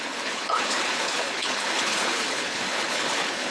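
Two sharp metallic clicks about a second apart, the first louder with a brief ring, over a faint steady hiss, as the front brake disc is handled and turned on its hub.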